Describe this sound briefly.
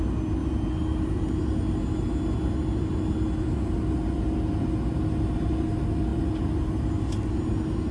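Steady in-cabin roar of a Boeing 737 MAX 8's CFM LEAP-1B engines and airflow during descent on approach, with a constant low hum.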